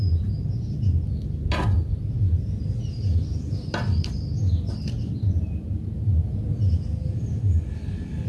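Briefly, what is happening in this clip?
Birds chirping over a steady low rumble, with a few sharp clicks as grilled pieces are set onto a plate of noodles.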